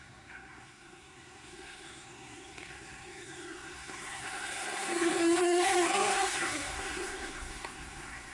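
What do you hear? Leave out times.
Walkera F210 racing quadcopter's brushless motors and propellers buzzing in flight, the pitch wavering up and down with the throttle.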